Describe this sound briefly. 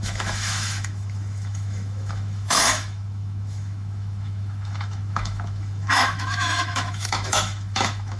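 Scattered clicks and knocks of small hard parts being handled: a screwdriver, small screws and the plastic and metal pieces of a laptop's lid and screen brackets.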